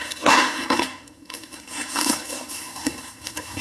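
Packing foam and cardboard being cut and pulled off a new e-bike frame: one sharp, loud click about half a second in, then softer clicks and crinkling rustles.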